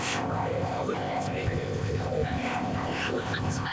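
Several stock-car engines (unmodified cars over 1800 cc) running together in a steady low drone on a dirt track.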